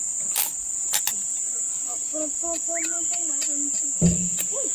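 A stick welder's arc being struck, giving four sharp crackles in the first second and a half, with the electrode sticking, which the welders put down to weak battery power. Crickets chirr steadily at a high pitch throughout, with faint voices and a low thump a little after four seconds.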